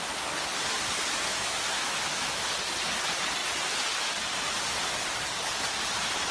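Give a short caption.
Small sea waves washing over a rocky shore.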